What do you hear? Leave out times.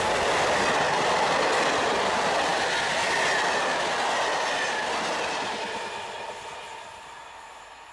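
A train of passenger coaches rolling past close by, its wheels running over the rails.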